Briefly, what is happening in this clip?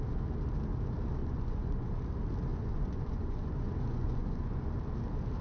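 Car driving on a wet road: a steady, unbroken low rumble of tyres and engine.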